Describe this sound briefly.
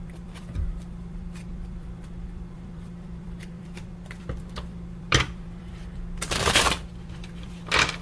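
Tarot cards being shuffled and handled.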